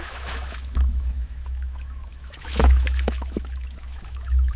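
Water splashing and dripping off a wet cast net as it is pulled up out of the water over the side of a wooden boat, with the loudest splash about three seconds in and small knocks and drips after it. A steady low rumble runs underneath.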